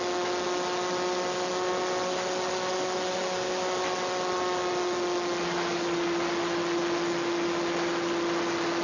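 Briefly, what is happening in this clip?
A small electric RC plane's motor and propeller heard from the onboard camera in flight: a steady whine with overtones that swell and fade, over a constant rush of wind across the airframe.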